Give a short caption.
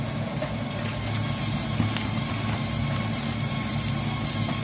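Coal dust pellet press running steadily: a constant machine drone with several steady tones, broken by a few sharp clicks.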